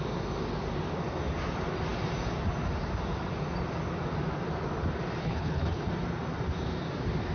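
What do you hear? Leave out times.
Jet airliner's engines rumbling and rushing steadily as it rolls out on the runway after touchdown.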